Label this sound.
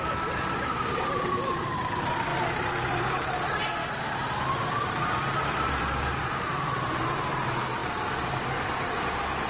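siren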